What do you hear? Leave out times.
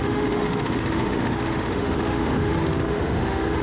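Small engine running steadily, driving a power rice thresher while bundles of rice stalks are fed into its spinning threshing drum.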